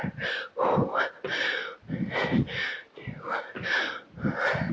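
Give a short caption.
A woman breathing hard in short, forceful exhalations and gasps while doing lunges and frog jumps.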